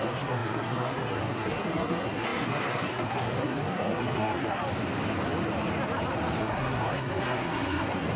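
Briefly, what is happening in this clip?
Several vintage stock car engines running steadily at low speed during a yellow-flag caution, with indistinct voices talking over them.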